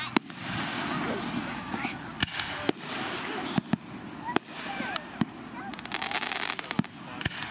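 Aerial firework shells bursting, with a sharp bang every second or so and a quick run of crackles about five and a half seconds in. People talk through it.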